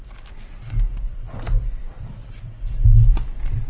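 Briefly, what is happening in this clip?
Hands handling trading cards and plastic card holders: scattered clicks and rustles over a faint low hum.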